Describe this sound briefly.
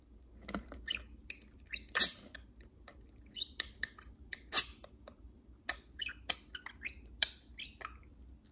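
Pet budgerigars chattering: a string of short sharp chirps and clicks.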